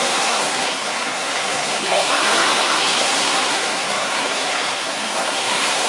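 Small Baltic Sea waves washing onto the beach: a steady, even rush of surf, with faint voice-like calls now and then.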